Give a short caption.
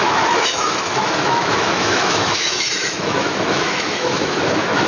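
Steel wheels of a CSX freight train's hopper cars rolling past close by: a steady rumble and clatter over the rail, with a light wheel squeal.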